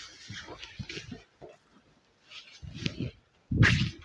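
Silk saree fabric rustling and swishing as it is handled, unfolded and flipped over, in irregular bursts with a louder rustle just before the end.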